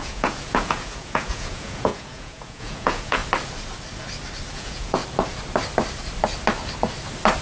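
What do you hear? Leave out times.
Chalk writing on a blackboard: a run of sharp, irregular taps and short scratches as letters are written by hand.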